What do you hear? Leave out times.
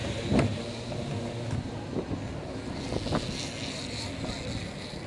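Roller coaster train running along its track, heard from on board: a steady rumble with wind on the microphone and several sharp clacks and rattles from the car.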